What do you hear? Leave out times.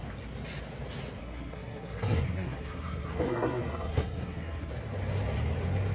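Excavator working ore on a barge: its diesel engine runs low and steady.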